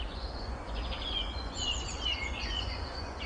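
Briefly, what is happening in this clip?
Small songbirds singing and chirping throughout, with many short high trills, over a steady low background rumble.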